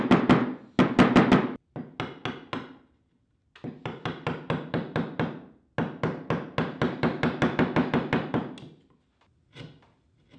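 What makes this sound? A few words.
chisel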